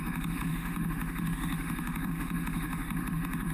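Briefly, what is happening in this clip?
A few knocks and handling noises.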